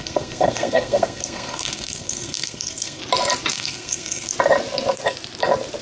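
Breaded yellow jack fillets sizzling in hot olive oil in a cast-iron skillet, with sharp clicks and a few brief metallic clanks as metal tongs turn the fillets against the pan.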